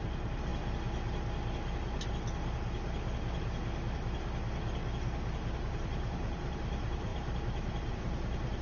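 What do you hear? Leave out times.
Peterbilt semi truck's diesel engine idling steadily, heard from inside the cab.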